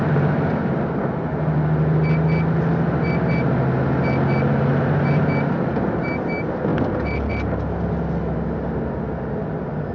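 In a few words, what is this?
truck engine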